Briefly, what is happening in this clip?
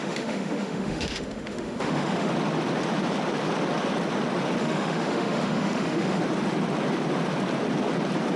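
Rushing mountain stream, white water pouring over rocks and small cascades, as a loud, steady roar of water.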